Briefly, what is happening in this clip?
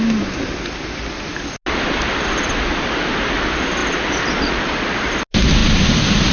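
Large pot of snails and eggs boiling hard over a wood fire.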